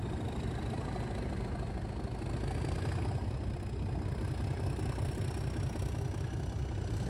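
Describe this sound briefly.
British Rail Class 37 diesel locomotive's English Electric V12 engine working under power, heard close from the coach behind.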